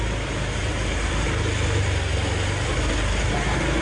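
Motorbike engine running steadily while riding through a narrow alley, a low steady hum with road noise.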